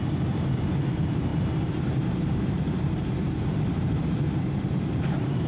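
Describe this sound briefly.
Steady cabin roar of a Boeing 757-200 climbing out after takeoff: its two turbofan engines and the rush of air past the fuselage, heard from inside the cabin as an even, unchanging low rumble.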